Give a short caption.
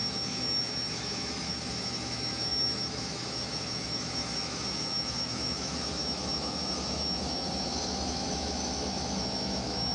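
A 30B universal grinder with dust removal running steadily while grinding dried garlic into 60-mesh powder: a loud, continuous machine noise with a high whine held throughout.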